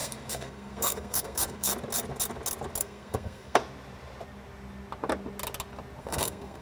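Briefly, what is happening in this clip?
Socket ratchet clicking as it unscrews the bolts of the Jeep's factory cargo tie-down anchors.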